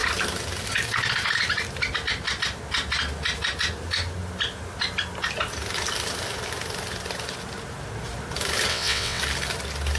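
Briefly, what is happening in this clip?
Java sparrows at a shallow water bowl.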